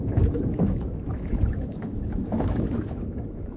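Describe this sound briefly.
Wind buffeting the microphone over water moving against the hull of a small drifting boat, with a few soft knocks.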